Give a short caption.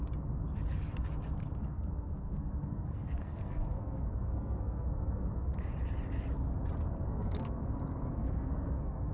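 Baitcasting reel working in short spells of mechanical clicking as a hooked smallmouth bass is fought toward the boat, over a steady low rumble.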